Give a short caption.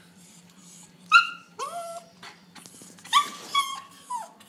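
Jack Russell terrier whining.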